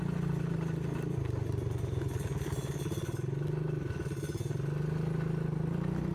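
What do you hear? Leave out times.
A 110cc ATV engine running as the quad is ridden, its pitch rising and falling several times as the throttle is opened and eased off.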